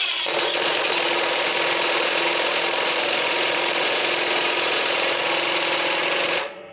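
Hercules 20V brushless compact impact driver on speed one driving a screw into a wooden beam. The motor spins up, and about half a second in the hammer mechanism starts impacting, a fast, even rattle that runs steadily until the screw is seated and it stops near the end.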